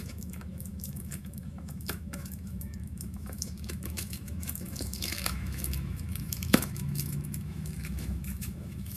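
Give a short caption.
Hands handling a cardboard figure box and its packaging: rustling, scraping and a few sharp taps and knocks, over a steady low hum.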